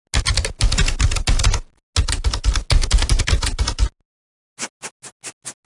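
Fast typing on a computer keyboard in two quick runs of key clicks, with a short pause between them, then a handful of slower, separate clicks near the end.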